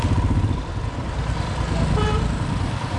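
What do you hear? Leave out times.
Motorcycle engine running as the bike rides slowly along a town street, a steady low rumble throughout.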